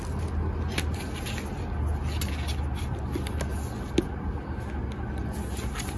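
Hands handling a sling bag's strap: faint light clicks and taps over a low steady hum, with one sharper click a little past halfway.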